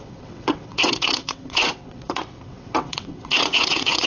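Cordless impact wrench hammering in short bursts, about four of them, with the longest near the end, as it loosens a truck wheel's lug nuts. A few single clicks fall between the bursts.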